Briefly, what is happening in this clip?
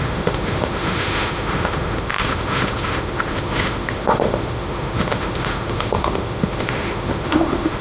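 A cat eating dry kibble from a glass bowl: scattered crunches and clicks.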